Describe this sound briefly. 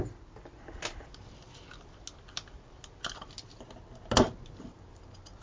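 Small handling noises from an oil filter housing cap being serviced by hand: scattered light clicks and knocks of plastic parts on a cloth-covered bench as the O-rings are changed.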